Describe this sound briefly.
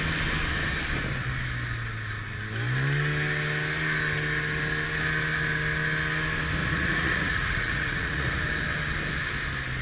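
Polaris Indy 500 snowmobile's two-stroke twin engine idling steadily.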